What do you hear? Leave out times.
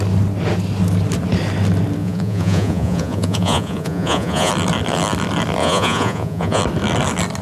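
Screws being driven by hand through a copper scratchplate into a wooden guitar body: bursts of crunching and scraping with scattered clicks, over a low steady hum.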